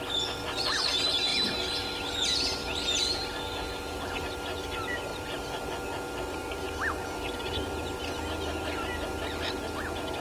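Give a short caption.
Wild birds calling.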